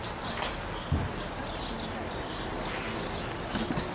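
Steady outdoor background noise with faint bird chirps and a few isolated sharp knocks, one about half a second in and another about a second in, with smaller taps near the end.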